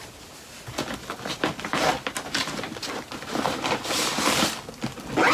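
Cross-stitch fabric in a yellow embroidery hoop being handled: rustling with small clicks and knocks, starting about half a second in and loudest near the end.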